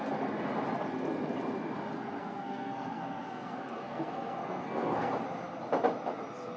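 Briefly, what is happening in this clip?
Running noise inside a JR East E233-7000 series electric train's motor car: steady rumble of the wheels on the rails, with a few clicks over rail joints.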